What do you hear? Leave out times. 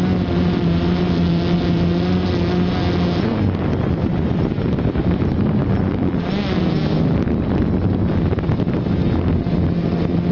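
DJI Phantom 2 quadcopter's motors and propellers buzzing steadily, heard up close from the camera mounted on the drone, over a constant rush of air. The hum's pitch wavers now and then as the drone turns.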